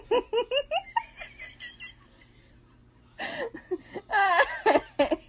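A person laughing in a quick run of short bursts, a pause, then louder, high-pitched laughter near the end.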